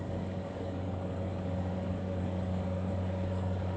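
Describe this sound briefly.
Kubota DC70 tracked combine harvester's diesel engine running hard as the machine works through deep mud.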